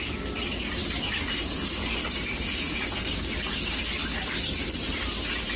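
A steady hiss in the background, with faint crunches as a whole beer-battered fried smelt is chewed.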